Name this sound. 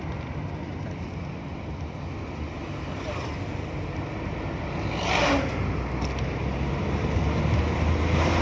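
car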